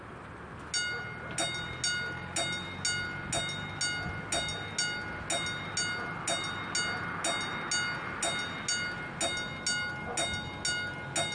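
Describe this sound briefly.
Level crossing warning bell ringing as the crossing activates.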